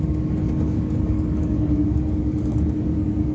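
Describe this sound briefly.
MAZ 205 city bus heard from inside the passenger cabin while under way: the engine and drivetrain run steadily with a constant whine.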